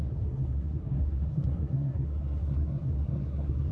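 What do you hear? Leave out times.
Greyhound coach driving at highway speed, heard from inside the passenger cabin: a steady, even, low road-and-engine rumble.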